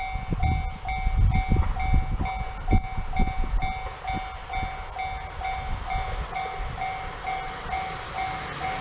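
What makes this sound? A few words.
level crossing bell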